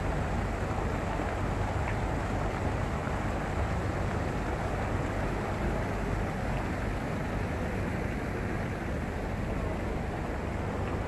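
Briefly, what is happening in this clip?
Steady rush of fountain water.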